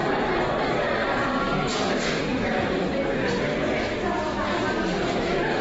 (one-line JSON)
{"title": "VTartsalon, Taipei - Exhibition Opening", "date": "2013-06-29 19:39:00", "description": "Exhibition Opening, Sony PCM D50 + Soundman OKM II", "latitude": "25.07", "longitude": "121.53", "altitude": "15", "timezone": "Asia/Taipei"}